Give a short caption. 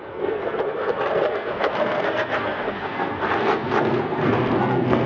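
F-22 Raptor's twin Pratt & Whitney F119 turbofans in afterburner as the jet passes.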